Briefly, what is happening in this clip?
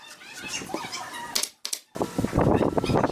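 Four sharp single shots of a pneumatic nail gun driving brads into pine boards, spaced by short silences, the last two close together. They come between light knocks and clattering of wooden parts being handled.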